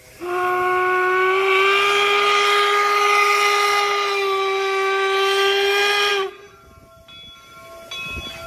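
Steam whistle of a replica 4-4-0 steam locomotive blowing one long, steady blast of about six seconds, starting about half a second in and cutting off sharply. Quieter running sounds of the locomotive follow.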